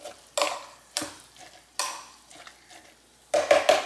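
Metal spoon scraping and knocking against the inside of a plastic blender jar while minced garlic is spooned onto riced cauliflower: a few separate knocks, then a quick run of louder taps near the end.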